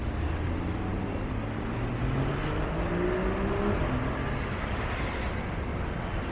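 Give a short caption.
Road traffic on a city street: a steady rumble of passing cars.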